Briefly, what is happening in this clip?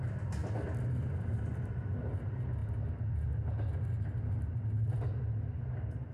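Interior sound of a JR Kyushu KiHa 125 diesel railcar under way: a steady low rumble of the diesel engine and wheels on the rails, with occasional sharp clicks and clacks from the running gear.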